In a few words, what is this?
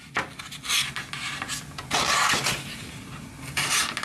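paper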